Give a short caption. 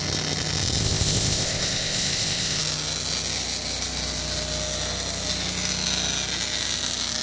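Automatic bore welder laying a MIG weld bead around the inside of a worn backhoe pin bore, building it up for re-boring.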